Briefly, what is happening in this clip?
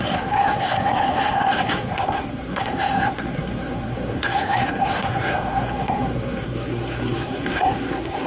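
A metal spoon stirs and scrapes around a metal saucepan of thin liquid, with a few sharp clinks against the pan.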